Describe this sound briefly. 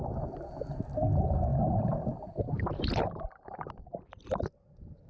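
Water splashing at the surface.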